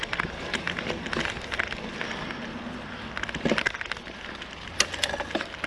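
Specialized Rockhopper aluminium mountain bike rolling along a dirt singletrack trail: tyres crunching over the dirt and the bike rattling over bumps, with many sharp clicks and a couple of louder knocks, about three and a half and five and a half seconds in.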